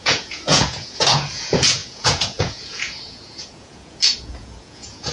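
Light clicks and taps of plastic Subbuteo player figures and ball being flicked and handled on the tabletop pitch, about ten separate irregular clicks with a sharper one near the end.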